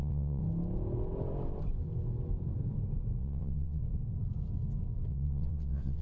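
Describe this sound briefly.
Car driving along a road: a steady low engine and road rumble, with the engine note climbing several times as it accelerates.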